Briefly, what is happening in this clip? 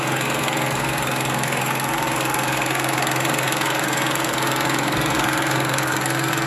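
Wilesco D21 toy steam engine running steadily at about 1300 rpm, a mechanical hum under a hiss.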